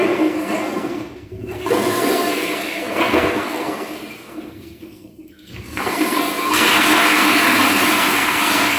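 Tankless commercial toilet with a chrome flushometer valve flushing: a loud rush of water with a faint whine at first, which dies away about halfway through, then a second flush starts and runs for several seconds before tailing off.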